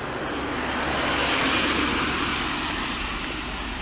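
A car passing close by, its tyre and engine noise swelling to a peak about two seconds in and then fading as it moves off ahead.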